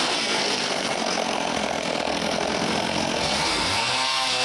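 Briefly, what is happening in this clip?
Power saw cutting wood: a loud, continuous rasping whine whose motor pitch climbs and drops again in several surges.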